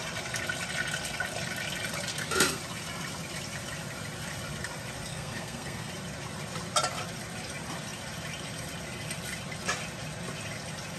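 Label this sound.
running water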